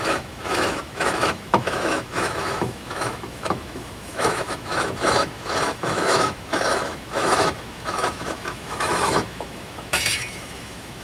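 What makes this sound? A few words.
bow saw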